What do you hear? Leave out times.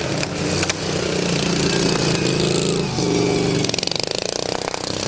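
Several small lawn tractor engines running at once on racing lawn mowers, the engine note swelling and shifting as the machines rev and pass.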